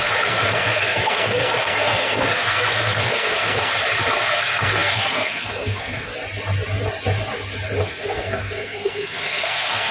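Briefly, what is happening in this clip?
A kitchen tap spraying into a water-filled stainless steel sink while a rubber plunger is pumped up and down on the drain with quick repeated strokes and splashing, to clear a blocked drain.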